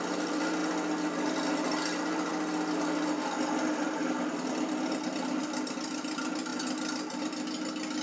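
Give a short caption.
Moskvich UZAM-412 inline-four engine running steadily in a homemade pickup, heard off old camcorder tape played through a TV speaker.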